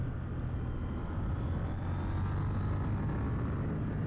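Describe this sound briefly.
KTM 890 Duke R's parallel-twin engine under way, its revs climbing several times and dropping back as the rider accelerates and eases off, over a steady rush of road and wind noise.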